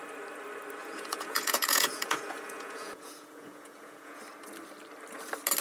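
Soldering tools being handled at a metal helping-hands stand: short clusters of light clicks and rattles, about one and a half seconds in and again near the end, over a faint steady hum.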